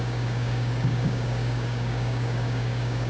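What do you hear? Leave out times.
R-410A heat pump outdoor unit running in cooling mode: a steady low compressor and condenser-fan hum.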